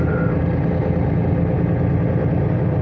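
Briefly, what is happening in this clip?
Mercedes-Benz Citaro facelift city bus driving, heard from inside the passenger cabin: a steady engine hum with road noise.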